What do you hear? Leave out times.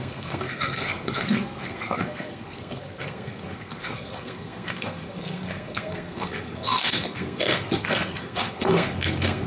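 Close-miked eating with the hands: fingers mixing and squeezing rice and curry on a plate, with chewing and many small wet clicks and smacks.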